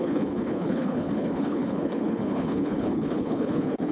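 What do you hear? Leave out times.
Two propane burners firing a homemade firebrick forge, running steadily with a loud, even rush of gas and flame: the forge is at working heat.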